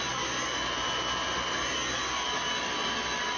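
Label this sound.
vacuum cleaner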